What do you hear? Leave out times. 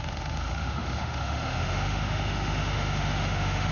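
Mahindra tractor diesel engines running hard under heavy pulling load.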